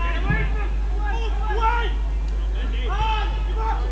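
Footballers' voices calling out to each other on the pitch, several overlapping shouts heard from a distance over a steady low hum.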